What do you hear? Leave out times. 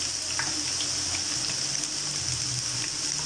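Pakoras frying in hot oil: a steady gentle sizzle with scattered small crackles and pops.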